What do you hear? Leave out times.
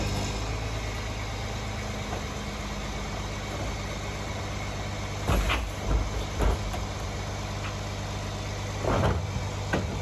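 Mack MR garbage truck's diesel engine idling steadily, while trash carts are tipped into the Heil rear-loader's hopper with repeated bangs and clatters.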